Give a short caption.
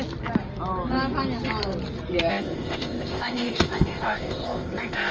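Voices of people at a ballfield talking and calling out, with no clear words.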